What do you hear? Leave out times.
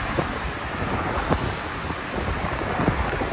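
Wind buffeting a phone's microphone while riding a bicycle: a steady low rumble with irregular gusty flutters.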